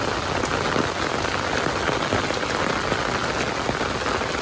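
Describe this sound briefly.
Steady rain falling on open water: a dense, even hiss of drops hitting the surface, with scattered sharper ticks of individual drops landing close by.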